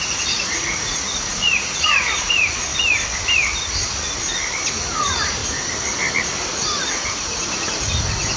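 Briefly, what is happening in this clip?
Tropical rainforest ambience: a steady high insect drone under clusters of short, falling chirps from frogs.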